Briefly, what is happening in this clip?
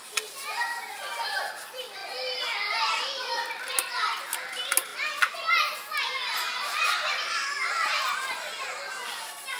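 Several children's voices overlapping throughout: shouting, calling and chattering as they play.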